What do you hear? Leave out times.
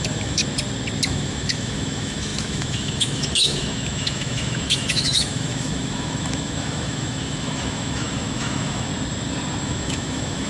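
Baby macaque squeaking.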